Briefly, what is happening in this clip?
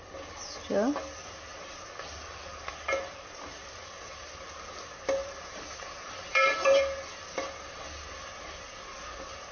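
A spatula stirring onions and spices frying in a pan: a steady sizzle broken by scrapes and knocks of the spatula against the pan.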